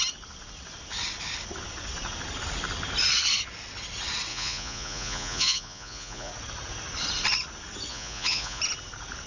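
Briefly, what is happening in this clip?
Rainbow lorikeets giving about ten short, high-pitched calls spaced irregularly, over a steady high insect hum.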